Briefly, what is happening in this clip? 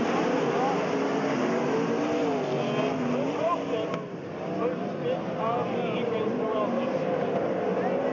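A pack of winged sprint cars racing on a dirt oval, several V8 engines running at once and overlapping, their pitch rising and falling as they throttle through the turns.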